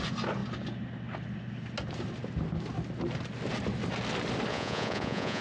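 Crinkly rustling of an insulating pop-top quilt and plastic sheeting being handled, with small scattered clicks and one sharp click about two seconds in. The rustling gets thicker in the second half.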